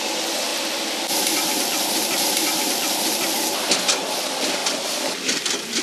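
Wok stir-frying over a gas burner: steady sizzling and roar, with the metal ladle scraping and clanking against the wok in the second half. The sound changes abruptly a few times as the dish being fried changes.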